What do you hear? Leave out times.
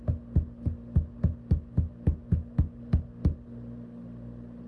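A steady low hum.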